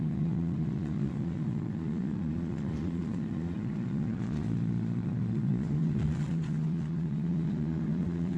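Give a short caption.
Cummins ISL inline-six diesel of a 2009 Nova Bus LFS running under way, heard from inside the bus as a loud, steady drone.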